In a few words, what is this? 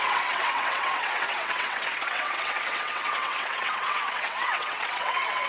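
applause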